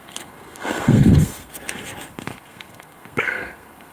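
Handling noise from a phone camera being swung round and carried while walking: a loud, low, muffled thump about a second in, then scattered clicks and scuffs, with a short burst a little after three seconds.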